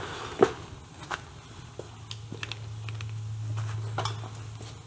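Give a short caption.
Light metallic clinks and taps of metal parts and tools being handled at the bench, a few scattered through.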